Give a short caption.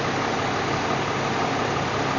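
Fire engine's engine and pump running steadily at the fire scene, a constant drone with a few fixed tones.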